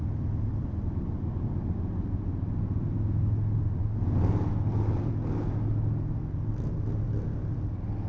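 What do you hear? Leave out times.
Harley-Davidson V-twin motorcycle engines running at a steady cruise in a road tunnel, a continuous low engine note.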